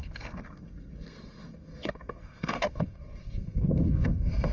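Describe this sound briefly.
Handling sounds of a plastic fish measuring board on a kayak.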